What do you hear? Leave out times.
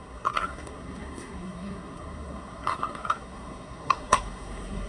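Ice cubes crunched between the teeth close to the microphone.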